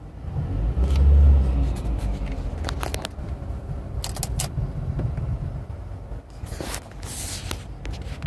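2001 Honda Civic's four-cylinder engine idling at about 1000 rpm, a steady low rumble heard from inside the cabin, whose exhaust note the owner presents as a problem. A few sharp clicks and handling noises come a third of the way in, around the middle and near the end.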